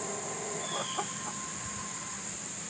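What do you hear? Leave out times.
Chickens clucking and calling softly.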